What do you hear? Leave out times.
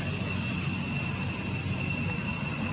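Steady, high-pitched insect chorus droning without a break, two even shrill tones over a hiss, with a low rumble underneath.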